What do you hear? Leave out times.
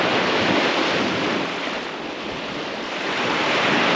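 Small lake waves washing onto a sandy beach.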